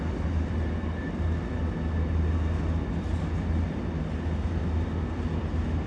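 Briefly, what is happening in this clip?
Container freight train rolling past, its wagons' wheels rumbling steadily on the rails, with a few faint clicks and clacks.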